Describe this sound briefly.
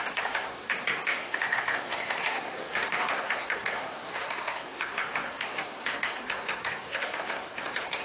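Typing on an Epomaker TH96 mechanical keyboard: rapid, continuous keystroke clacks.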